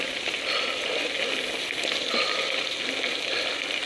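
Mountain bike tyres rolling over a gravel dirt road: a steady crunching hiss full of small clicks, with one sharper click about two seconds in.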